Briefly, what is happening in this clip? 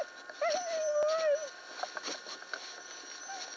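A team of harnessed husky-type sled dogs whining and howling in wavering, overlapping calls while the team stands stopped, the sound of dogs eager to run again.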